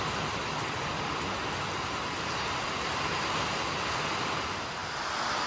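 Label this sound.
rain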